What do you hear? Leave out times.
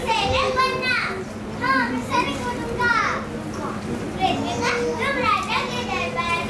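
Many young children's voices talking at once, high-pitched and overlapping.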